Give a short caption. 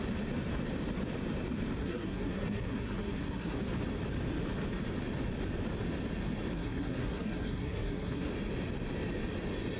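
Steel coal hopper cars of a freight train rolling past at speed: a steady heavy rumble and rattle of wheels on the rail joints, with faint high-pitched squeal from the wheels.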